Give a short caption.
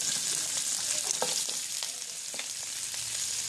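Minced garlic sizzling in hot oil in a wok, with a wooden spatula scraping and stirring.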